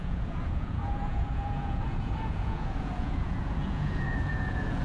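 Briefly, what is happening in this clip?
City street traffic: a steady rumble of passing cars.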